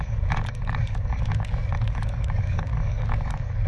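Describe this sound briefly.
A gravel bicycle rolling over a packed gravel road: a loud, steady low rumble of tyres and wind on a bike-mounted camera's microphone, with constant small clicks and rattles from the gravel and the bike.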